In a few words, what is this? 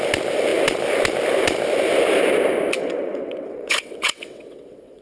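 rifle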